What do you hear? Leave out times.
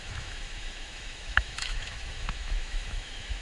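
Shallow mountain stream running over a gravel riffle, a steady rush of water, with a few sharp clicks and taps scattered through it.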